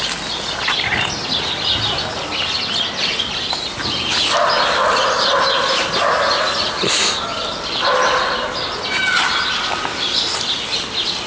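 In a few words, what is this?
cat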